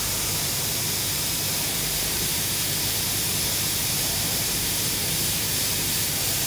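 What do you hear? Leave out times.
Richpen 213 airbrush with a 0.3 mm nozzle hissing as it sprays paint.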